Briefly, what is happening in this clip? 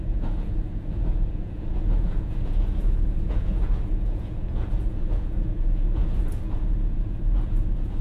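Inside a KiHa 40 diesel railcar under way: its original, non-direct-injection DMF15HSA diesel engine runs with a steady drone while the wheels click over the joints of short rails.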